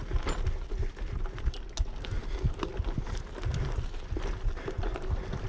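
Bicycle bumping along a rough dirt trail: a low tyre rumble with frequent irregular knocks, clicks and rattles from the bike and sticks under the wheels.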